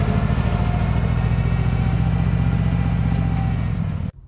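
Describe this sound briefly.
Compact tractor engine running steadily with a fast, even pulse while it pulls a potato plow through the soil of a bed.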